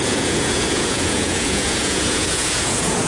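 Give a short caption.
Pressure washer spraying a steady jet of water, rinsing car-shampoo foam off a pickup truck's painted panels. The hiss of the spray changes a little as the jet sweeps over different surfaces.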